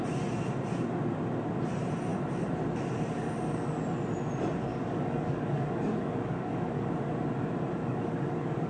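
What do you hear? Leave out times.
Hanshin electric train running, heard from inside the driver's cab: a steady rumble of wheels and motors.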